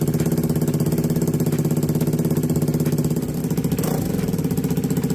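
KTM Duke 390's single-cylinder four-stroke engine idling steadily with an even, rhythmic beat, run briefly to warm the oil so it drains more easily.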